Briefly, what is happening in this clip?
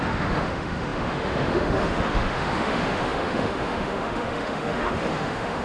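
Fast river current rushing and splashing in choppy whitewater close around a packraft.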